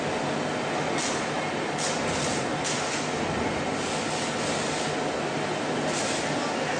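Granule filling and packaging machine running: a steady mechanical hum and clatter, with short hisses coming several times.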